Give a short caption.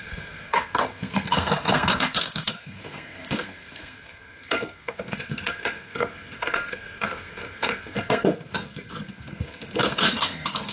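Irregular metallic clinks, knocks and scrapes as the metal chassis of an avionics radio module and its screwed-on aluminium cover panel are handled and shifted on a concrete floor.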